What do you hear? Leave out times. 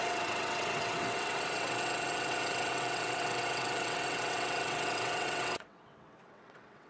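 Small petrol engine on a cable drum trailer running steadily at a constant speed.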